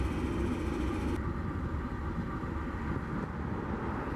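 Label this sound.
vehicle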